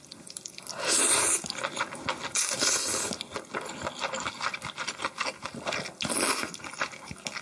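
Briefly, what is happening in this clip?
Close-miked eating sounds of marinated pork ribs and cold water naengmyeon.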